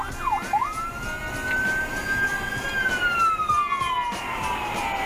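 Ambulance siren heard from inside a moving car: a few quick falling yelps, then one long wail that rises, holds and slowly falls as the ambulance comes alongside. Steady road noise runs underneath.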